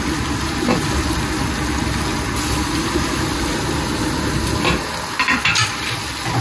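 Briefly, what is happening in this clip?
Pasta boiling in a pot of water and a minced-beef tomato sauce sizzling in a pan on the hob, a steady bubbling hiss. A few sharp knocks come through it.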